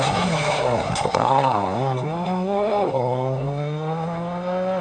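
Rally car engine at racing revs as the car passes. The revs dip and pick up again several times over the first three seconds, then climb steadily as the car pulls away.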